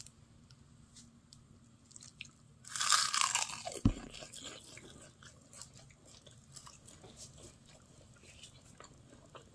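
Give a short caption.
Wooden spoon mixing rice with cockles and chives in a ceramic bowl: faint scattered scrapes, taps and sticky clicks.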